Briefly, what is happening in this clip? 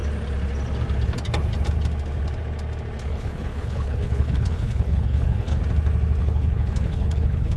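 Takeuchi TB045 mini excavator's diesel engine running steadily at idle, with a few faint clicks over it.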